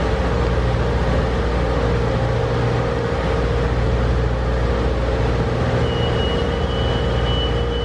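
A train in motion heard from on board: a steady heavy rumble with a low drone. A thin, high, steady squeal joins about six seconds in and stops shortly before the end.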